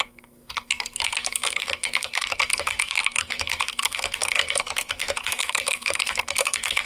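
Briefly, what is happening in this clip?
Typing test on a Keychron K8 tenkeyless mechanical keyboard with Gateron Blue clicky switches that were lubed without opening them: a fast, steady stream of keystrokes. The lube is inconsistent, so the click is dulled on most presses but still comes through on some.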